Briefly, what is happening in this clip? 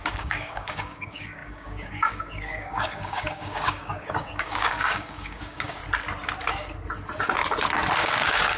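Plastic bag and paper food wrapping rustling and crinkling irregularly as fried chicken pieces are unwrapped, with light clicks and knocks as they are tipped onto a glass plate.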